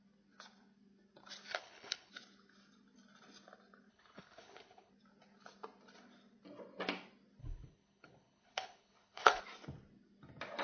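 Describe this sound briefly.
Hands opening a small cardboard box and lifting out a glass shot glass.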